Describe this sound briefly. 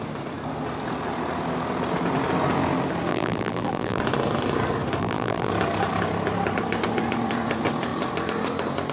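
Three-wheeler (auto-rickshaw) engine running, getting steadily louder.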